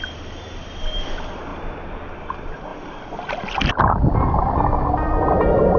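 River water lapping and splashing at the surface, then a burst of splashing as the swimmer goes under about four seconds in. From then on the sound is heard underwater: a muffled rumble with bubbling.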